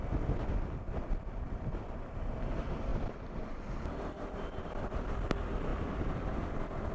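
Strong wind blast buffeting the microphone on a motorcycle riding at highway speed, a steady low rushing with the bike's engine and road noise beneath it.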